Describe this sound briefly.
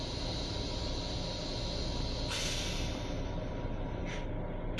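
M7 railcar toilet flushing.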